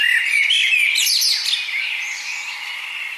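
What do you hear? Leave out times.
A chorus of many birds chirping and calling at once, a dense run of short, high, overlapping chirps.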